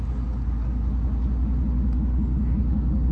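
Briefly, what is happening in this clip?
Lowered Chevrolet C1500 pickup's engine running as the truck creeps along at low speed.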